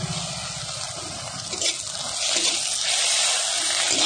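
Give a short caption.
Sliced onions frying in hot mustard oil in an aluminium wok, sizzling steadily while a steel spatula scrapes and taps the pan.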